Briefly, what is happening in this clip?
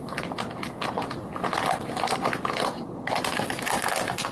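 A Jindo-mix dog licking and chewing at a torn plastic snack pouch.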